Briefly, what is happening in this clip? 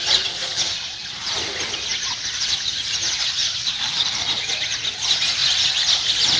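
Birds chirping and calling over a steady high hiss of outdoor ambience.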